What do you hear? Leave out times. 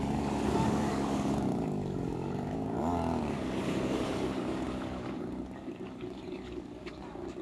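Two-stroke gasoline engine of an RC gas boat running at speed, its pitch rising and falling repeatedly as the throttle is worked.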